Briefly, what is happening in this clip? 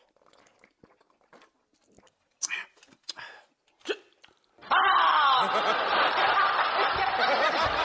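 Eating sounds at a table: slurping soup from a steel bowl, chewing, and light clinks of spoons and skewers.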